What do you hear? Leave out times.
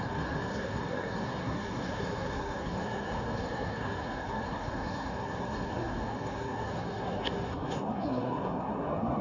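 Steady outdoor background noise.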